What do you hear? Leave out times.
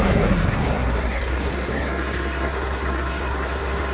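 A John Deere compact tractor's diesel engine idling.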